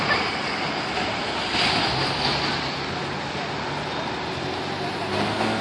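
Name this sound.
road traffic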